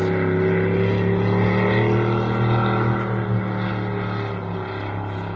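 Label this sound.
jetboat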